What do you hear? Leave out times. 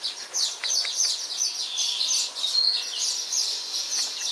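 Baya weavers chattering.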